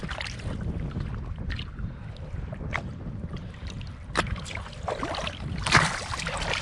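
Wind buffeting the microphone over water lapping against a boat, with scattered small knocks and a louder rush of noise about five and a half seconds in.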